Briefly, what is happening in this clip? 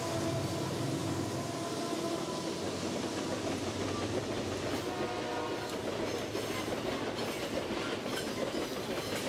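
Iron ore train passing.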